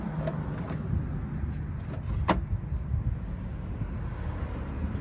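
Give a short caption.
Hand tools clicking against metal in a car's engine bay during battery removal.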